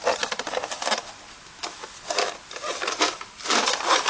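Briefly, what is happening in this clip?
Fingers brushing and flicking the stiff plastic blades of a Boon Grass drying rack, making irregular bursts of scratchy clicking patter separated by short pauses.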